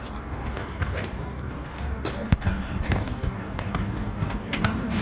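A ball being kicked and bouncing on hard ground: a string of sharp thuds at irregular intervals, the loudest a little under two and a half seconds in.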